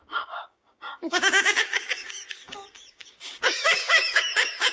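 Laughter in short rhythmic pulses, starting about a second in and getting louder near the end.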